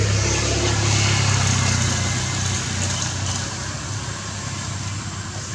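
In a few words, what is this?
engine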